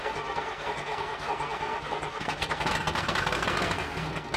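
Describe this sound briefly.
Engine of a World War 2 Chevrolet truck running under load as the truck drives off.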